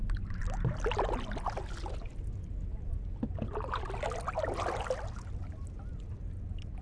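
Water and water hyacinth leaves swishing against a narrow wooden boat's hull as it pushes through a thick mat of hyacinth, in two rushes a couple of seconds apart, over a steady low hum.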